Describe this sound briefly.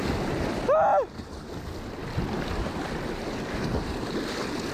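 Whitewater rapids rushing and splashing around a kayak, with wind buffeting the microphone.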